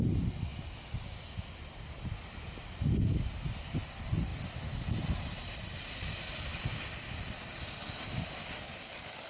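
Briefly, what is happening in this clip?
Small jet engine on a 7.5-inch gauge live model of the M-497 "Black Beetle" jet train, running with a steady high-pitched whine and jet rush.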